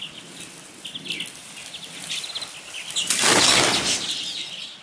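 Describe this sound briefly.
Small songbirds at a garden bird feeder: scattered short chirps and calls throughout.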